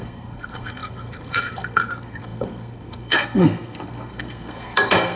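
Knives and forks clinking and scraping on china plates as food is cut and eaten: a few separate clinks with quiet between them, one ringing briefly about one and a half seconds in and the sharpest near the end.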